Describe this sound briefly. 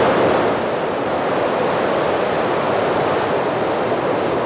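Falcon 9 first stage's nine Merlin engines thundering at liftoff, a dense, rushing noise.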